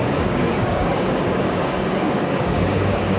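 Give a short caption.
Three DJI drones, a Mavic Pro, a Phantom 4 Pro and an Inspire 2, hovering together, their propellers making a loud, steady buzz.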